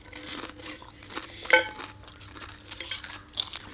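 A person chewing a crunchy snack close to the microphone, with scattered small crunches and a few short, sharp clicks.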